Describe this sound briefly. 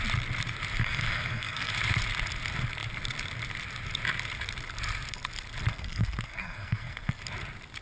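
Skis hissing through deep powder snow, with wind rumbling on the camera microphone.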